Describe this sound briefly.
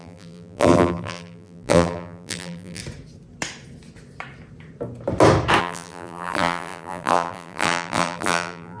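Tumblers, tubs and canisters being set down into clear plastic storage bins.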